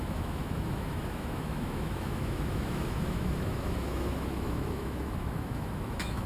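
Steady city street noise: a continuous low traffic rumble, with a faint click near the end.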